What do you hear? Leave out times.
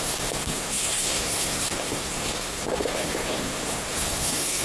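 Pieces of duck meat grilling over charcoal in a clay brazier: faint sizzling that comes and goes in patches, with a few sharp clicks now and then.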